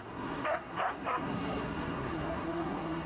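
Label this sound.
dog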